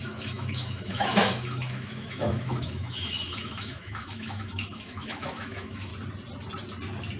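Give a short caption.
Soft handling sounds of hands pressing and folding rice-flour dough in a bowl, under a steady low hum and faint hiss.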